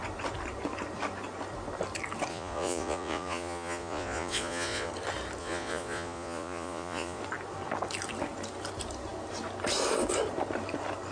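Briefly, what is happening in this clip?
Close-miked chewing and biting of meatball (bakso) in spicy chili sauce, with wet mouth smacks and many short sharp clicks.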